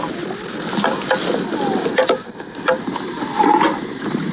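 A metal spoon stirring chopped onions in a metal pot over an open wood fire, knocking and scraping against the pot in irregular sharp clicks. A brief pitched sound comes in a little before the end.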